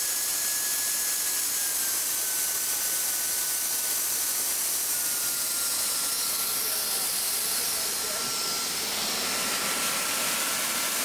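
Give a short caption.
Home-built centrifugal-compressor gas turbine (turbojet) running at about 60,000 rpm: a loud, steady rushing roar with a high turbine whine. The whine rises slowly in pitch.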